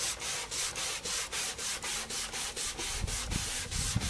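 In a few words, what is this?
sandpaper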